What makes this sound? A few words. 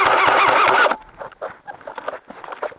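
airsoft gun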